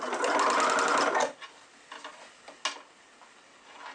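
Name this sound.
sewing machine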